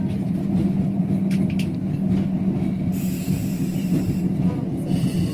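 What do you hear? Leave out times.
Running noise heard inside a Talgo passenger coach at speed: a steady low rumble of wheels on rail, with occasional sharp clicks.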